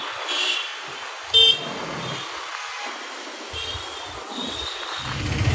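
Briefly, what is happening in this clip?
Street traffic heard while riding on a two-wheeler.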